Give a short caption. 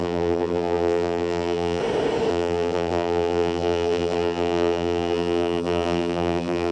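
A New York City Subway R160 train pulling into an underground station and braking to a stop.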